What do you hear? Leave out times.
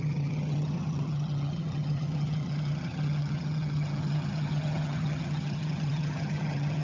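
Several Moki five-cylinder radial engines idling together in large-scale RC Wilga models: a steady, loud, low drone.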